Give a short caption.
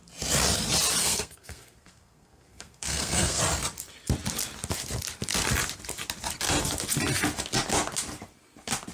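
Packing tape being slit and ripped off a cardboard shipping box, the flaps pulled open and the crinkled paper packing inside rustling.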